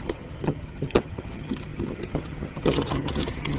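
Scattered small clicks and light knocks from a hooked bass being handled on a handheld lip-grip fish scale, the loudest about half a second in and a flurry near the end, over a low steady rumble.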